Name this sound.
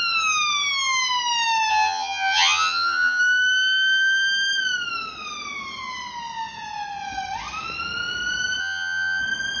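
siren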